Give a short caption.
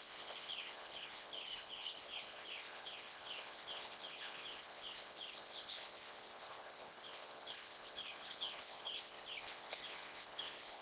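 A steady, high-pitched chorus of insects with a fast pulsing texture. A bird gives short, quick chirps over it again and again.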